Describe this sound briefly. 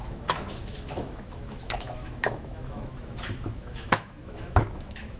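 Plastic backgammon checkers clicking against the board and each other as they are moved, with a die rolled onto the board. The clicks are scattered.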